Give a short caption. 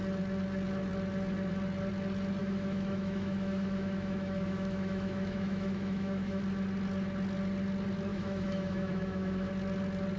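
Yanmar F235 tractor's diesel engine running at steady working revs, driving a PTO rotary mulcher through tall grass.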